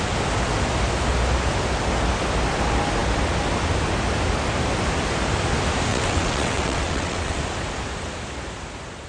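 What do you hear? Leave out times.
Steady roar of the Lower Falls, a large waterfall on the Genesee River, with heavy rushing water and a deep rumble.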